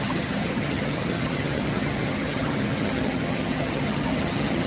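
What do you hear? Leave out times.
Steady rush of river water over rapids.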